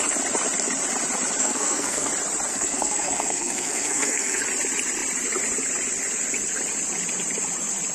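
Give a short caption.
Small shallow woodland stream trickling and burbling over rocks in a steady flow.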